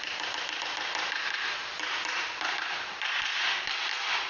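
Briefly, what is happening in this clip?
Hammer tapping the gears down into place in a Hobart A200 mixer's gearbox.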